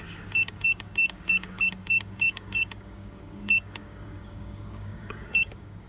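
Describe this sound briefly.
Xtool X100 Super2 handheld key programmer beeping at each button press as its menu is scrolled.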